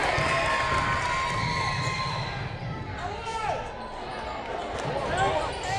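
Basketball game play in a gym: a ball bouncing on the hardwood court and sneakers squeaking, over the murmur of spectators' voices.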